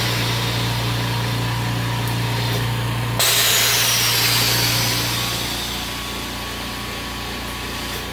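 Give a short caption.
DIY OxiKit oxygen concentrator running.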